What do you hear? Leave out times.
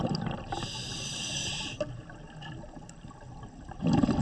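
Open-circuit scuba breathing underwater.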